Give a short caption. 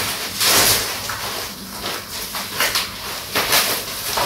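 Packing material (torn wrapping, paper and tape) rustling and crinkling as hands dig through it, with irregular small crackles.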